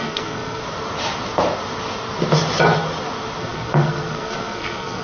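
Wooden chair parts handled on a wooden surface: a few light knocks and clicks, the loudest about two and a half seconds in, as the board and the wooden dowels are picked up.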